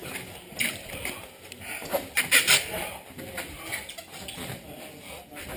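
Two grapplers wrestling on a foam mat: heavy breathing and grunting with bodies scuffing and shifting on the mat, loudest about two and a half seconds in.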